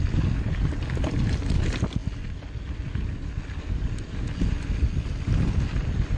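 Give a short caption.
Wind buffeting the microphone of a handlebar-mounted action camera on a mountain bike descending a dirt singletrack.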